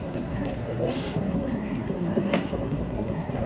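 Fingers mixing rice with fish curry on a steel plate: soft wet squishing with small scattered clicks against the metal, and one sharper tap about two and a half seconds in. A faint steady hum runs underneath.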